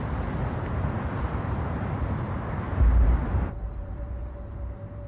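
Steady wash of outdoor city noise, like traffic, with a deep low rumble swelling a little before it ends. About three and a half seconds in, it cuts to a much quieter room tone with a faint steady hum.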